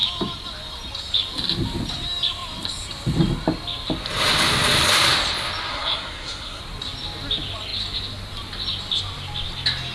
怡園, 塘岐村 - Next to the park
Next to the park, Traffic Sound, Construction, Birds singing